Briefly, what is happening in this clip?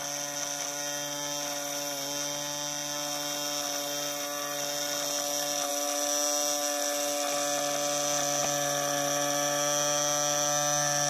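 Greenworks 40V cordless string trimmer's electric motor spinning up at once and running with a steady high whine while edging ground cover; the pitch dips briefly a few times as the line takes the load.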